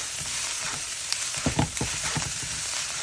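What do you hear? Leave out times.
Flat noodles being stir-fried in a hot non-stick pan: a steady frying sizzle as they are tossed, with a few sharp clicks of the utensil knocking against the pan.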